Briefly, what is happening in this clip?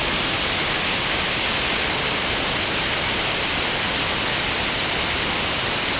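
Steady, even hiss of steam escaping from the LMS 4F steam locomotive No. 44422, unbroken and unchanging in level.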